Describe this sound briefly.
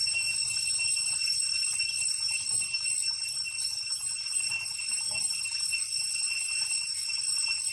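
Steady, high-pitched insect chorus, several shrill tones held without a break, with faint rustles now and then.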